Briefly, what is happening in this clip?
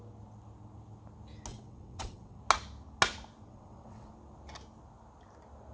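Hand tool knocking on a metal piece clamped in a small bench vise. There are two taps with a short metallic ring.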